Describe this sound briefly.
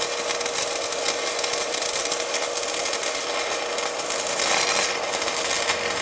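Stick-welding arc crackling and sputtering as its electrode burns, driving high current through a copper-to-aluminium wire joint in a brass screw terminal under load test.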